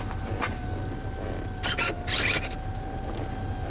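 Chrysler Pacifica's power-folding third-row seats lowering, the seat motors giving a faint steady whine. A sharp click comes about half a second in and a few softer clicks or knocks around two seconds in. The fold is slow.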